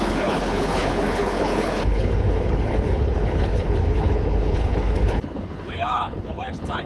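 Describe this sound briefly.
A busy, echoing station-entrance hubbub.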